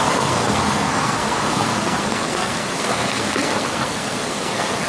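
Shallow forest stream flowing over rocks: a steady rush of running water, with a few faint ticks about two to three seconds in.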